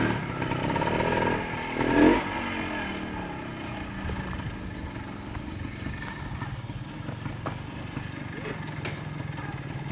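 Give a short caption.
Vintage trial motorcycle engine running at low revs.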